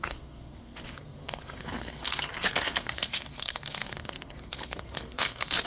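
Plastic trading-card packaging crinkling and crackling in irregular bursts as cards are handled, growing busier and louder toward the end, with a single click about a third of half a second in.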